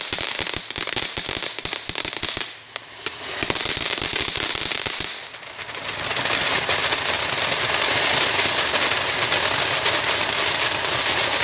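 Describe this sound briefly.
Cannon Sea Creatures firework fountain burning: a dense, fast crackling of exploding sparks.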